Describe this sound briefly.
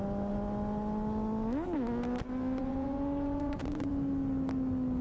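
Kawasaki Z900 inline-four motorcycle engine heard from the rider's seat over wind rush, riding under way on the open road.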